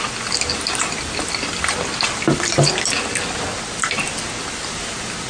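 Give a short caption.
Eating sounds: chewing chicken nuggets, with scattered short clicks from a fork against the food and containers.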